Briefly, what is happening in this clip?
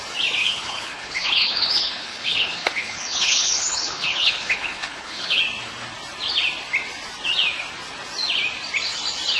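Many birds chirping and singing over one another in a dense, unbroken chorus of short, high, quickly repeated notes.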